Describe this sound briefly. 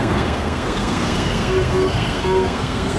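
Busy city street traffic: engines running in a steady din, with vehicle horns tooting now and then.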